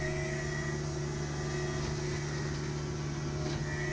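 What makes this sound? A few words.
excavator brush cutter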